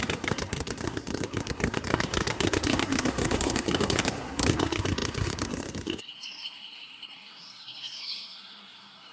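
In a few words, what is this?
tractor engine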